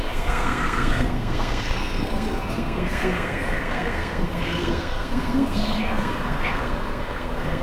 Centre Pompidou, Paris. Paris-Delhi-Bombay...
A soundwalk around the Paris-Delhi-Bombay... exhibition. Part 1